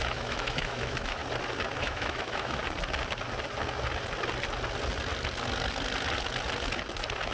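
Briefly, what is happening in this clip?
Steady rush of wind on the microphone and road noise from a vehicle moving at speed, with a deep rumble underneath.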